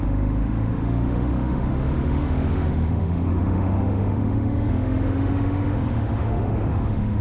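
Motorcycle engine pulling away under acceleration, its pitch rising steadily and then dropping about five and a half seconds in, as at an upshift.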